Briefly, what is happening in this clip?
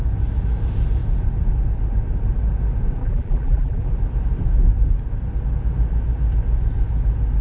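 Steady low road and tyre rumble heard inside the cabin of a Tesla Model 3, an electric car, cruising at about 50 km/h. A few brief hissing sounds pass over it.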